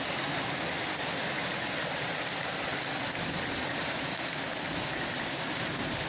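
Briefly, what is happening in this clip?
Hailstorm: hail and heavy rain falling hard on roofs, pavement and a balcony, a steady, dense rush with no let-up.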